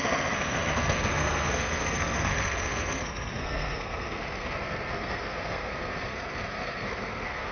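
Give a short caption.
Diesel engines of a crawler bulldozer and a six-wheel dump truck working under load as the dozer pushes the truck, bogged in deep mud, from behind. A steady low engine hum runs throughout.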